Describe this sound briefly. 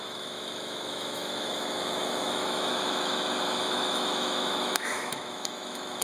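A steady mechanical hum.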